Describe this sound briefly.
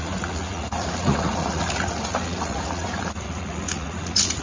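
Masala water boiling in an open pressure cooker, as eggs are cracked and dropped into it.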